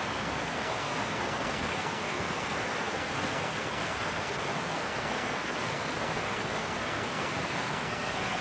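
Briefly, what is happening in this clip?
A steady, even rushing noise that does not change, with no distinct knocks, calls or other events standing out.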